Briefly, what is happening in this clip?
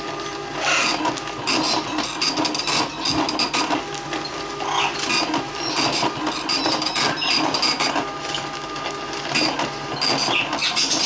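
OKI Microline dot-matrix printer printing on continuous tractor-feed paper.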